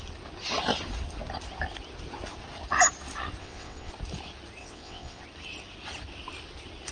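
African wild dogs squabbling over a meat carcass: one dog gives a short, high-pitched call about two and a half seconds in, with a fainter call about half a second in.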